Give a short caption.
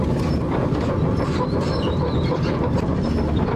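Excavator's diesel engine running steadily, with frequent metallic clanks and rattles throughout.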